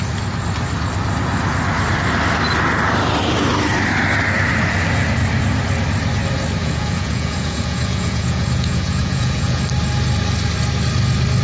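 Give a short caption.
Diesel freight locomotives approaching from a distance, their low engine drone growing steadily louder.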